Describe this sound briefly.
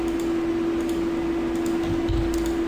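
A few faint clicks of a computer mouse and keys over a steady hum and faint hiss.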